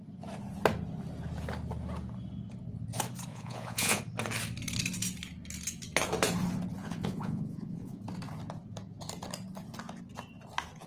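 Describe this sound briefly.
A small cardboard box is slit open and unpacked by hand: the cardboard scrapes, rustles and tears, and the box knocks against a wooden table.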